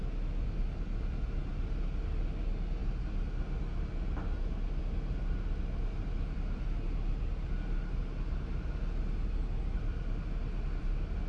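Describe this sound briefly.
Steady low rumble inside the cabin of a stationary Ford SUV with its engine idling.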